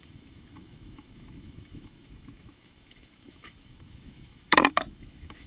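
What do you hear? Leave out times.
Mountain bike rolling fast down a dirt forest trail: a steady low rumble of tyres and air on the bike-mounted microphone, with scattered faint rattling clicks.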